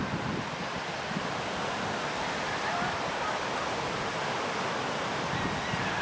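Steady wind blowing across the microphone over the wash of Lake Michigan surf breaking on the beach, with two stronger gusts buffeting the microphone near the end.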